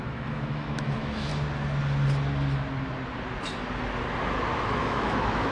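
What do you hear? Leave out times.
Street traffic: a vehicle engine running close by.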